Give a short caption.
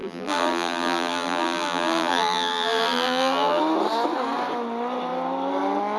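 Drag-racing cars at full throttle accelerating hard away down the strip, the engine pitch climbing and dropping back at each gear change.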